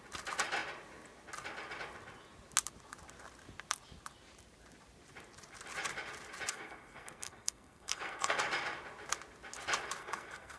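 Lutino cockatiel eating from its seed dish: faint rustling of seed, and irregular sharp clicks as the beak picks and cracks seeds against the dish.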